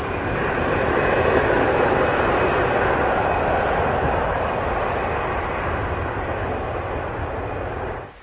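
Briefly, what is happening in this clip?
Austrian Airlines Airbus A320's twin jet engines at takeoff power during the takeoff roll: a steady jet noise with a thin high whine.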